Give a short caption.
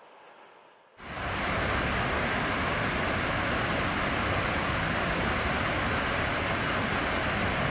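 Water rushing over a small stepped ledge cascade on a creek.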